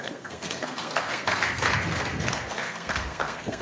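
Scattered hand-clapping from a small audience, building to its fullest about halfway through and thinning out near the end.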